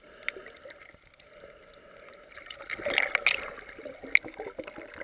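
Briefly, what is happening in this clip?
Underwater sound through a camera's waterproof housing: a muffled wash of water with scattered sharp clicks and knocks.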